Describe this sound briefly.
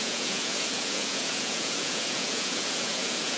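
Small waterfall splashing steadily: a thin stream falling over a rock ledge and down a lower two-part cascade into a pool, an even, hissing rush of water.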